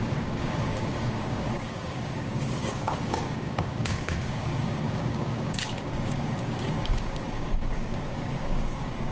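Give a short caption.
A chef's knife slicing raw tautog fillet on a cutting board over a steady low hum.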